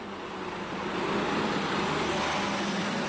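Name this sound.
fire engine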